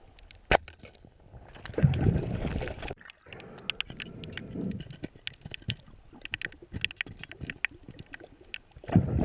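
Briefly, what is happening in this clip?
Underwater sound picked up through a camera's waterproof housing: a constant faint crackle of small clicks, with rushing, bubbling swishes of water several times as the diver moves. There are a few sharp single clicks.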